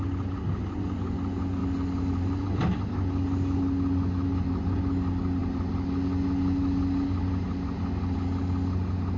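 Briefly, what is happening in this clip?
Diesel engine of heavy earthmoving machinery running steadily at an even pitch, with a few sharp knocks.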